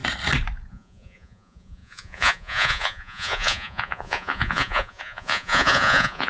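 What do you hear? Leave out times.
A hobby knife slicing clear tape on a cardboard and plastic blister pack.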